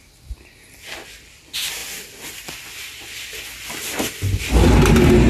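A sliding closet door being slid open on its track, one noisy slide lasting about a second and a half near the end.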